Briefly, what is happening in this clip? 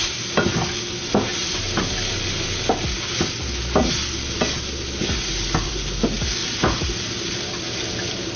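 Vegetable stir fry sizzling steadily in a pan while it is stirred with a wooden spoon.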